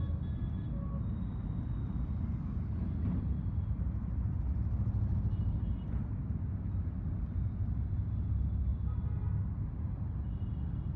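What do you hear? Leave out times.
Heavy mixed road traffic passing close.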